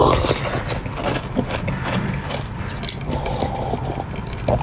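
Teeth biting and crunching into a frozen ice block: irregular crisp cracks and crackles close to the mouth, with a louder crack about three seconds in.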